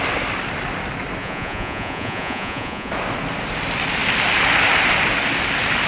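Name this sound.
waves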